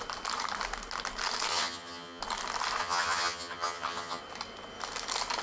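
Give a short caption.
Foil booster-pack wrapper crinkling and rustling as it is worked open by hand, a busy, uneven run of small crackles and clicks.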